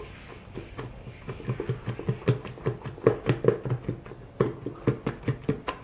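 A spatula knocking and scraping against the side of a metal mixing bowl as batter is scraped out into a pan: a run of irregular taps, several a second, busiest and loudest in the middle.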